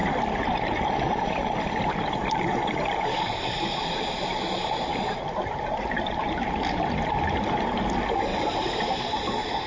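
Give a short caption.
Underwater sound on a scuba dive: a steady wash of water noise.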